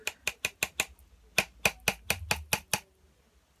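A spoon clicking and tapping rapidly against a container while scooping up the coffee-grounds scrub: two quick runs of sharp clicks that stop about three seconds in.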